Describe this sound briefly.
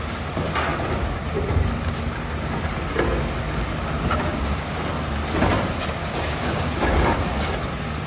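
Tracked demolition excavator's diesel engine running steadily while its demolition jaw tears into the building's concrete frame.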